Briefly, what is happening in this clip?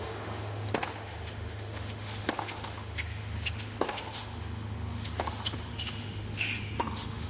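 Tennis rally.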